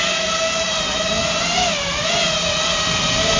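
Small FPV quadcopter's brushless motors (MT2204 2300 kV on a 4S battery) whining steadily as it hovers and cruises slowly, lifting a Blackmagic Micro Cinema Camera. The pitch wavers and dips briefly about one and a half seconds in, then the whine grows louder near the end.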